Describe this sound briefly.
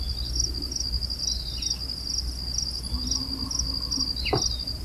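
Crickets chirping.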